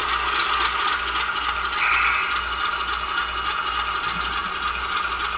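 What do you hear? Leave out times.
An HO-scale model diesel's QSI Titan sound decoder plays an ALCO 244 diesel engine running, through the locomotive's small onboard speaker, together with the rattle of the model train rolling along the track.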